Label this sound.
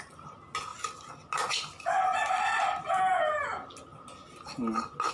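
rooster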